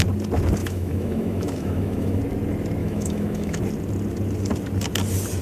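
Car cabin hum: a steady low engine and road rumble heard from inside the car, with a few faint clicks and knocks.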